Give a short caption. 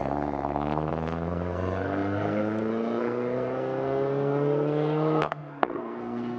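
Rally cars passing at speed on a tarmac stage with their engines revving hard.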